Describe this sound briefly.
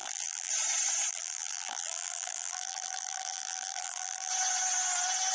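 Electric drill running a 5 mm bit up and down the resistor hole of a 3D printer's hot-end heater block, reaming the hole wider so the heater resistor fits.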